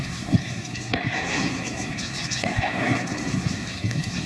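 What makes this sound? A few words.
shotgun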